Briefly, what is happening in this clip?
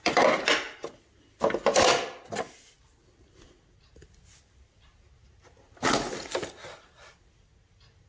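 Hard plastic parts of an AEG Öko Vampyr canister vacuum cleaner being handled: the opened lid.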